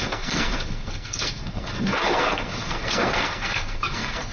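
Scattered clicks, knocks and rustling of someone rummaging for a pair of pliers among tools.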